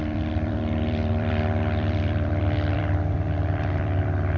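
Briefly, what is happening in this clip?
Walter Mikron 60 hp four-cylinder inverted inline engine and propeller of a Bücker Bü 180 Student droning steadily in flight overhead.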